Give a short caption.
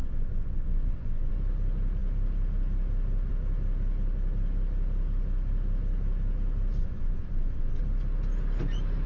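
A tri-axle dump truck's diesel engine idling steadily.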